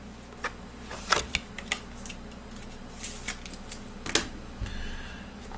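A few irregular key clicks on a computer keyboard, sparse separate taps rather than steady typing, over a faint steady hum.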